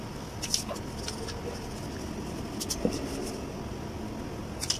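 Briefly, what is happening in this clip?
Graphite pencil drawing on a sheet of paper: faint, short scratching strokes, with a few soft knocks.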